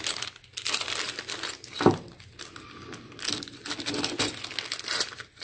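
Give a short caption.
Clear plastic bag and paper packing wrap crinkling as they are handled and opened by hand, in irregular spurts with short pauses.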